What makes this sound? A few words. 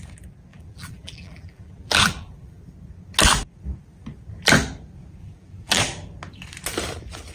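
slime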